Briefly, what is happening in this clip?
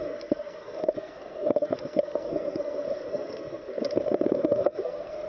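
Muffled water noise picked up by a submerged camera's microphone: a murky rush that swells and fades irregularly, dotted with many small clicks and crackles.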